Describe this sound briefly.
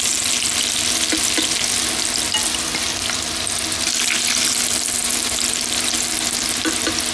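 Breaded sausage pieces deep-frying in a pan of hot oil.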